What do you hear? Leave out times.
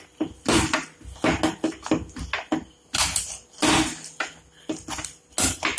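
Steel ladle knocking and scraping against the inside of an aluminium pressure cooker as cooked tapioca and sardines are mashed, in many quick, irregular knocks.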